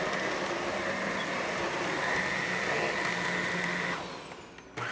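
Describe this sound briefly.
Shark Professional Lift-Away upright vacuum cleaner running steadily with a high motor whine while it picks up dry debris.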